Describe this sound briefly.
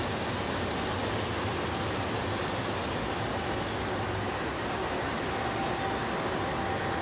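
Freight trains passing close by. First a double-stack container train runs by with a steady rumble and the clatter of wheels on rail.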